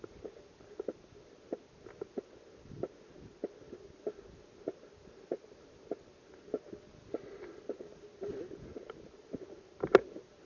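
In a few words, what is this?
footsteps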